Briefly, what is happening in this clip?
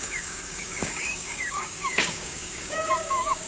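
Chickens clucking and calling in short, repeated notes.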